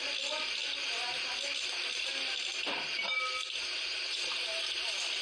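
Water running steadily from a tap into a sink, with faint voices behind it and a brief high tone about halfway through.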